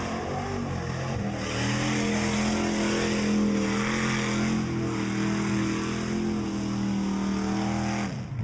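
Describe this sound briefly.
Pickup truck engine held at high revs as the truck plows through a mud pit, its tires churning and throwing mud, with a loud spraying hiss over the engine.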